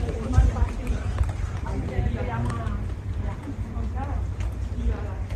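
Voices of people talking, faint and unintelligible, over a steady low rumble of wind on the microphone, with a few light knocks scattered through.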